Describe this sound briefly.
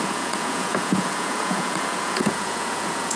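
Scattered single keystrokes on a computer keyboard, about ten in all.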